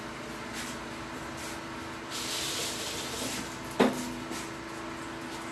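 A cloth wiping a granite countertop: soft rubbing strokes, with a longer scrub about two and a half seconds in, and one sharp knock about four seconds in, over a faint steady hum.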